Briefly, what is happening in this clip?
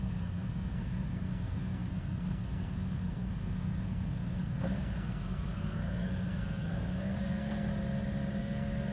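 Triumph Street Triple RS three-cylinder engine running under way, with heavy low wind rush.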